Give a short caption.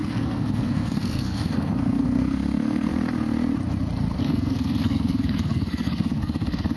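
Dirt bike engine running under way, close up, its pitch rising and falling with the throttle.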